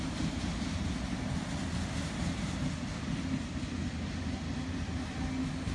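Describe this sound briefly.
Freight train cars, autoracks among them, passing close by at speed: a loud, steady rumble of steel wheels running on the rails.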